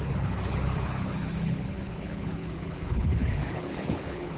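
A motor vehicle engine running with a steady low hum, and a brief louder rumble about three seconds in.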